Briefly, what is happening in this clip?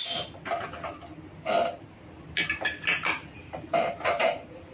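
Parts of a submersible pump's impeller stack being handled on the shaft.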